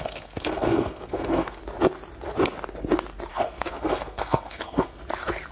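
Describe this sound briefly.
Close-up crunching of powdery frozen ice being bitten into and chewed.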